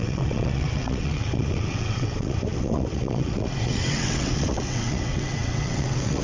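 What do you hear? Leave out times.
Wind buffeting the microphone of a rider on a moving motor scooter, over the low, steady running of the scooter's engine.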